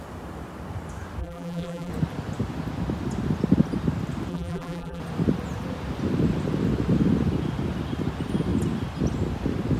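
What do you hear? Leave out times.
Wind buffeting the microphone.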